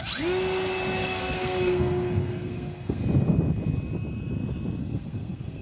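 Radio-controlled P-51D Mustang model's motor and propeller spinning up to full throttle for a hand launch: a whine rises at the start, then holds one steady pitch. About three seconds in it drops away as the plane flies off, and a low rumble takes over.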